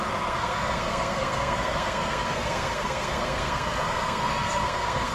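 A steady motor or engine running without change, with a constant hum and several steady tones over a rushing noise, cutting off just after the end.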